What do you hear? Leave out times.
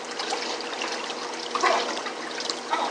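Steady trickle of swimming-pool water.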